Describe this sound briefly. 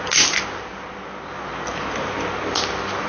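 Side-cutter pliers cracking through the hard plastic encasement of a small amulet.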